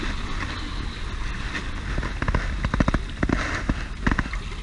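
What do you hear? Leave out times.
Water trickling and sloshing among jetty rocks, steady and fairly quiet.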